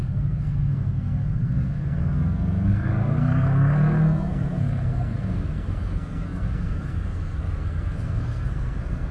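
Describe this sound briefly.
Steady road-traffic rumble, with one vehicle passing close.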